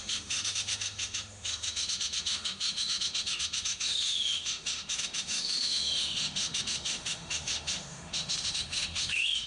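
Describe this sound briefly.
Female common iora calling in a rapid, dense, harsh chatter, fast rasping notes run close together.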